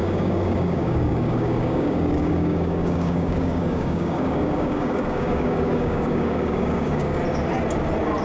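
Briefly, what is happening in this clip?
Interior of a 2015 Nova Bus LFS city bus under way: steady engine, drivetrain and road noise, with a whine that rises and falls as the bus speeds up and slows, and a few sharp rattles and clicks from the body.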